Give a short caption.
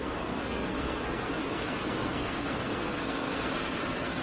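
Tokaido Shinkansen train running through the station at speed.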